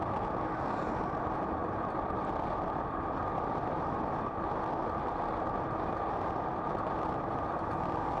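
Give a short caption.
A vehicle travelling at steady speed: a continuous engine hum under steady wind and road noise.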